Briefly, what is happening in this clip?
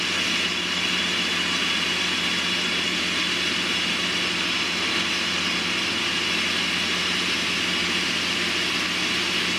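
Underground downhole drill rig running while it drills into rock, a loud, steady machine noise heard from inside the operator's cab.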